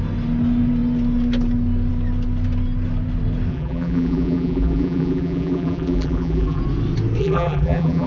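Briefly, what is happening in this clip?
Massey Ferguson tractor engine running steadily under load, heard from inside the cab while it tows a manure spreader beside a forage harvester at maize silage harvest.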